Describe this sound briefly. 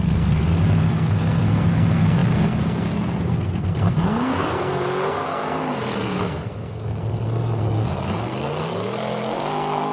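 Mud-bog Chevrolet pickup's engine revving hard over and over, the pitch rising and falling as the driver works the throttle, while the spinning tyres churn through deep mud.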